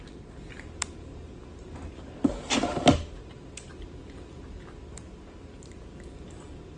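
A person chewing a mouthful of spaghetti and meatballs, with light clicks of a metal fork against a plastic meal tray and one louder sound between about two and three seconds in.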